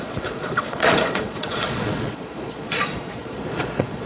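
Socket ratchet clicking faintly as it backs out the mounting bolts of a motorcycle's front brake caliper, with a sharper metal knock about a second in and a short metallic rattle near the end as the caliper comes free of the rotor.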